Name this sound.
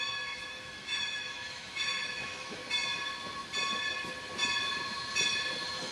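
steam whistle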